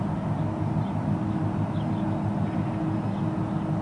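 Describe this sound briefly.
Steady low drone of marine diesel engines from the container ship and the tug working at its stern, with faint high bird chirps now and then.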